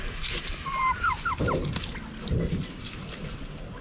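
Domestic turkeys calling: a quick run of about five short, high, bending notes about a second in, followed by two brief low sounds, over faint rustling.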